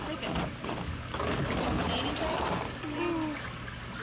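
Water running in a gem-mining sluice, with splashing and short clicks as a sifting screen of dirt and stones is shaken in it.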